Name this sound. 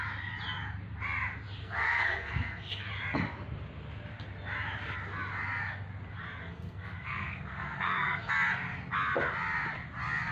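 crow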